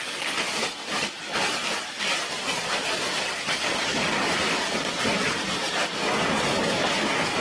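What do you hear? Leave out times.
Dry fallen leaves rustling and crackling as they are scooped up by hand and stuffed into a sack.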